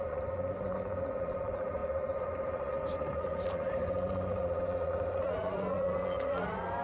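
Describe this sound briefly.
Twin propeller motors of a small radio-controlled fan-boat drone, a steady whine whose pitch rises and falls in steps with the throttle.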